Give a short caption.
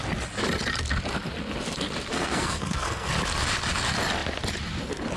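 Dry reeds and undergrowth rustling and crackling right against the microphone as someone pushes through them, with many small sharp snaps.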